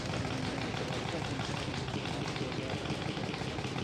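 Paintball markers firing: a fast, continuous run of sharp pops, several shots a second and overlapping.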